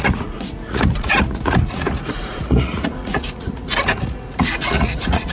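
Hydraulic handbrake lever with a 3D-printed extension handle being pulled and released by hand, giving a series of irregular clicks and clunks.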